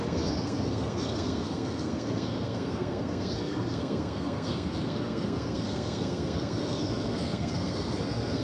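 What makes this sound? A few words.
birds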